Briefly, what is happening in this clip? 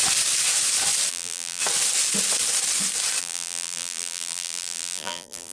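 Curry fried rice sizzling in a hot wok as it is stir-fried.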